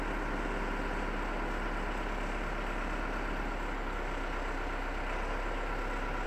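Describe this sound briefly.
Tractor engine running steadily at idle.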